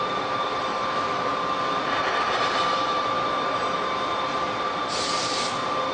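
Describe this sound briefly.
Industrial power forging hammer forging a red-hot workpiece. A steady machine hum with a high tone runs throughout, broken by several sharp hammer blows and repeated bursts of loud hissing.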